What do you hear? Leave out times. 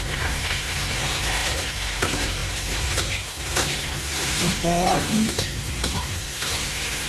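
White beech mushrooms sizzling in hot oil in a wok while a spatula stir-fries them, scraping and tapping against the pan again and again.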